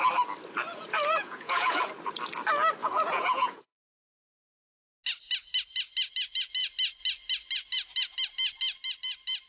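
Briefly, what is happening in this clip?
Recorded bird calls, one species after another.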